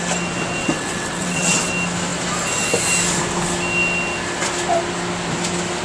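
Two-tone door chime of an MBTA Green Line trolley car, a higher and a lower beep alternating about once a second and stopping about four and a half seconds in, as the doors work at a station stop. Under it runs the car's steady hum.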